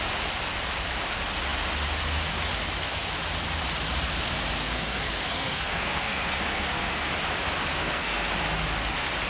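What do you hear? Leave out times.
Fountain jets spraying and splashing into the basin: a steady, even rush of water.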